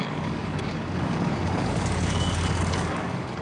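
A car engine rumbling low as the car pulls up. The sound swells about halfway through and dies away near the end.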